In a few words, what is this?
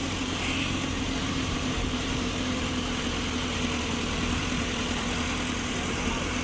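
engine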